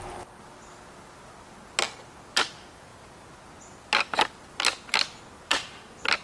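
A pair of deer antlers being rattled together: about a dozen sharp clacks in irregular clusters, starting about one and a half seconds in and coming faster near the end. It is the rattling call hunters use to mimic two bucks sparring and draw in a buck during the rut.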